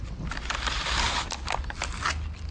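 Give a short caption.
Stray cats eating from clear plastic food tubs, with scattered clicks and rustling as the tubs are handled and the food is eaten.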